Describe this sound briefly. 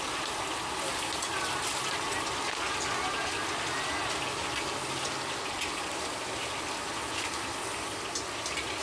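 Vegetables and pork skin sizzling in a large aluminium wok as a long metal spatula stirs them, a steady frying hiss.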